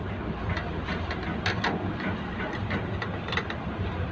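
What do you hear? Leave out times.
Scattered light clicks and ticks at irregular intervals, a few of them sharper than the rest, over a faint steady low hum.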